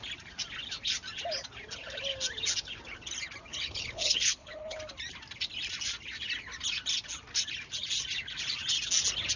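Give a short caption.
Budgerigars chattering: a dense, continuous chirping warble with short squawks mixed in.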